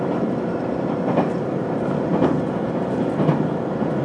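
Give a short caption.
Ishizuchi limited express electric train running at speed, heard from inside the carriage: a steady rumble with the wheels clicking over rail joints.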